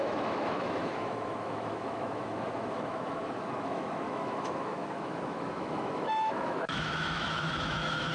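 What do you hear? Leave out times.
Stryker armoured vehicle's diesel engine and drivetrain running on the move, heard from inside the hull beneath an open hatch.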